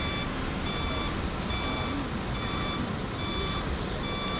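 A vehicle's reversing alarm beeping steadily, about one beep a second, over loud steady traffic noise from lorries driving through floodwater.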